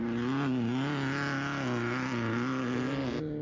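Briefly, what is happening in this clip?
Off-road race cars, among them VW Baja Bugs, running flat out past on a dirt course, one after another, their engines revving with a pitch that rises and falls, and a hiss of tyres and gravel over them. The sound changes abruptly a few times as one pass gives way to the next.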